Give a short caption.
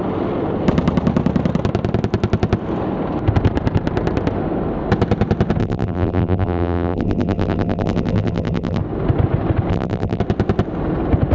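A steady rumble.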